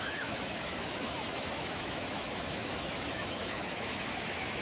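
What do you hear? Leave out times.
Floodwater from an overflowing river rushing over a concrete ledge in fast white rapids, a steady, unbroken rushing of water.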